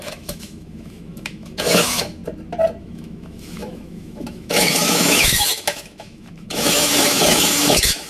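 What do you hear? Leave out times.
An electric drill boring 6 mm holes through galvanized steel trunking sheet.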